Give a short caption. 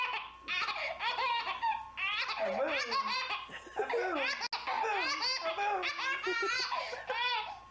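A baby laughing hard in repeated high-pitched belly-laugh bouts with short breaths between them.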